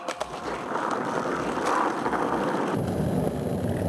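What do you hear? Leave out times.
Skateboard wheels rolling on asphalt: a continuous noisy rumble with scattered sharp clicks.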